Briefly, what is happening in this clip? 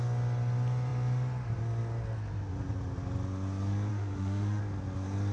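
Snowmobile engines running at speed.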